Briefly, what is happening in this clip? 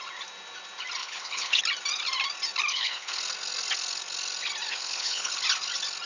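Fret levelling on an electric guitar neck: a long sanding beam rubbed back and forth along the metal fret tops, making long, high-pitched scraping strokes with squeaks. In the first part there are scattered squeaks and small clicks as the fret tops are being marked with a paint marker.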